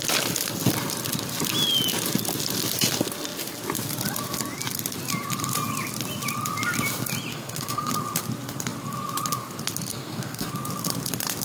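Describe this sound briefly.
Small campfire of kindling and split wood crackling, with sharp pops all through. A bird calls behind it.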